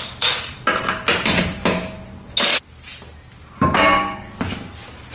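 Cordless impact wrench spinning lug nuts off a car wheel in a series of short whirring bursts, one of them loud and cut off abruptly.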